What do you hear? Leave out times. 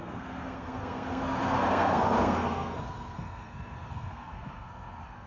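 A road vehicle passing by.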